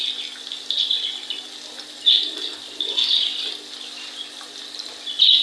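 Sliced onions sizzling in hot oil in a kadai, coming in uneven spurts of hiss about once a second, over a faint steady low hum.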